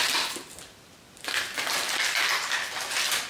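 Rustling of a fabric bag as a hand rummages through it for a house key, in two spells with a short pause about half a second in.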